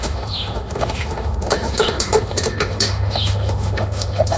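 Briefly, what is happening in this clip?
Doberman eating a raw meal from a stainless steel bowl: irregular wet chewing and slurping, with sharp clicks of teeth and tongue against the metal bowl.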